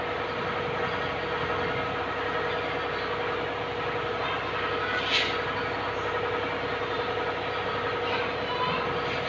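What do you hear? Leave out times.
Steady background hum of room noise.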